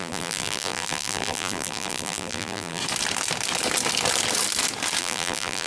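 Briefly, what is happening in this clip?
Clear plastic bags holding model-kit parts runners crinkling as they are handled and turned over, in irregular bursts with a few brief quieter pauses.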